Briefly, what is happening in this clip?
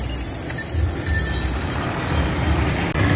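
Street traffic, with vehicle engines passing.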